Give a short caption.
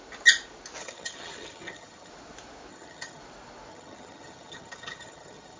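Scattered small clicks, taps and rubbing as a new electrolytic capacitor's leads are pushed through the holes of a TV power supply circuit board and the board is handled.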